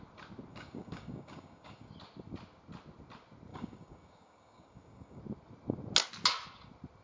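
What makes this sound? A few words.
air rifle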